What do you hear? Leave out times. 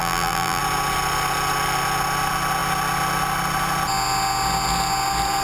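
Align T-Rex 550E electric RC helicopter heard from its onboard camera in flight: a steady high whine from the motor and drive gears over a lower hum.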